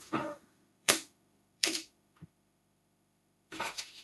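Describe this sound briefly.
Sharp crackles and snaps of a trading-card blaster box and its foil packs being torn open and handled.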